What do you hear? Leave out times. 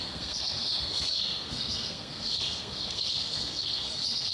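Small birds chirping in a rapid, unbroken run of short high calls, over the soft low thuds of a horse's hooves trotting on arena sand.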